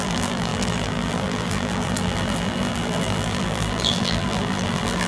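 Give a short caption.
Pet otters pattering and clicking about on a carpet.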